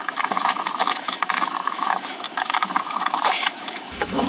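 Small screws being backed out of a 3D-printed plastic enclosure with a hand screwdriver: a run of light, irregular clicks and scrapes, with a louder scrape of the plastic box being handled about three and a half seconds in.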